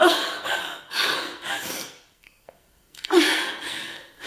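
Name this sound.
crying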